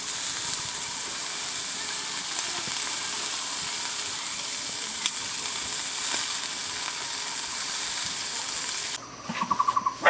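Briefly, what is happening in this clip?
Insects drone in a steady high tone with a few faint chirps.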